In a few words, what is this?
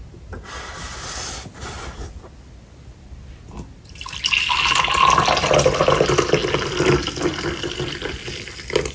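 french press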